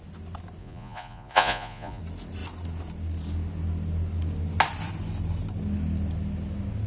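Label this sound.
toy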